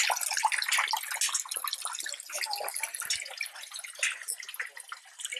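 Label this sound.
fountain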